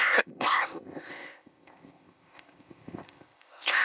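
A woman coughing hard twice, to clear pollen or bracken she has inhaled into her throat.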